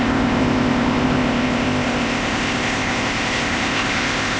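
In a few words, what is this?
portable generator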